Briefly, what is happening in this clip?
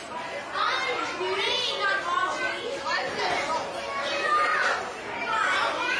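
Many children's voices at once, chattering and calling out over one another.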